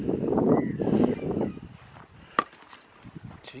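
Wind buffeting the microphone in gusts for the first couple of seconds, then easing off, with a single sharp click about two and a half seconds in.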